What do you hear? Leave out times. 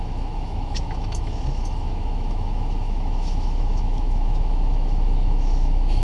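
Steady low road rumble of a car driving on a highway, heard from inside the cabin.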